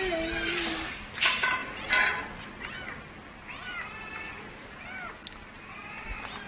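A cat meowing repeatedly: one longer meow at the start, then a string of short, higher mews, with a couple of brief rustles or knocks in between.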